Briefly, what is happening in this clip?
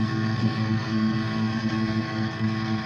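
Off-road vehicle engine running at a steady idle, a constant drone with no revving.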